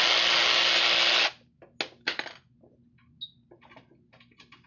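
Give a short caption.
Power ratchet spinning out the bolts of a car's under-engine splash shield in three runs.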